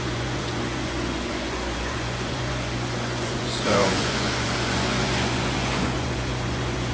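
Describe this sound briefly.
Steady low hum with an even hiss, from the room's air conditioning and equipment.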